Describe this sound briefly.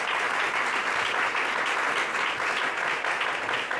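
Audience applauding.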